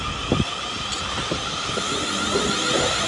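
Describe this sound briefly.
Ten-coach Class 444 electric multiple unit running along the platform.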